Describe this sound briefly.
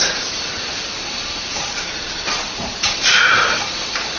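Hands fitting the cable connector of a bidet pop-up drain underneath the bowl: small scattered clicks and fumbling.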